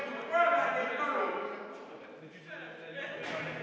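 Men's voices talking and calling out loudly, loudest about half a second in, with a short laugh near the end.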